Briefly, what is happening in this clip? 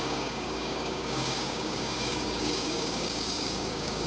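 Tow-behind wood chipper running steadily at working speed.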